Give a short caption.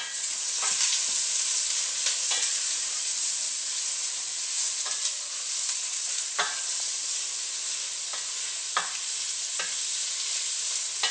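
Food sizzling in a frying pan.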